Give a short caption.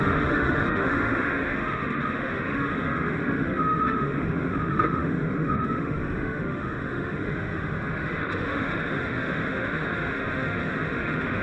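Fire engine's diesel engine running steadily close by, at pumping speed.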